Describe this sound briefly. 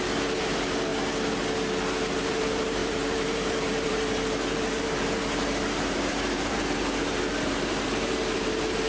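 PP/PET strapping extrusion line running: a steady machinery drone with a constant hum.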